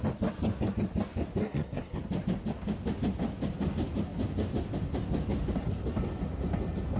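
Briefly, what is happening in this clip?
USATC S160 2-8-0 steam locomotive working hard.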